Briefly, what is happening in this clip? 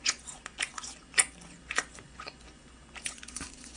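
Close-up crunching and chewing of crispy honey-glazed fried chicken as a person bites into the pieces and eats them.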